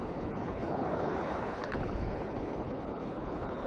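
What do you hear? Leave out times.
Surf breaking on a sandy shore.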